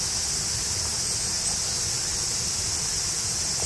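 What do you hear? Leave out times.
A summer chorus of cicadas buzzing at a high pitch.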